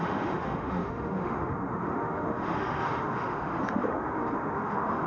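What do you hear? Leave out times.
Steady wind noise on the microphone over open water.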